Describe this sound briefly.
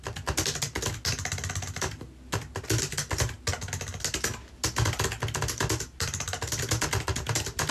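Fast typing on a low-profile computer keyboard: a rapid run of key clicks, broken by a few short pauses.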